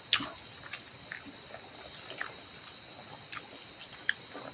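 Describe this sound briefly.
Steady, high-pitched chirring of crickets, with scattered soft clicks and smacks of rice being eaten by hand from a metal bowl.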